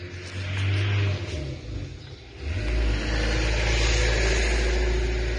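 Loud low rumbling noise from a phone's microphone being handled and moved, patchy at first, then heavy and steady from about halfway through.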